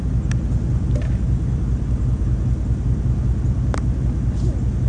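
Steady low rumble with a faint even hum, broken by two faint clicks, about half a second in and about four seconds in.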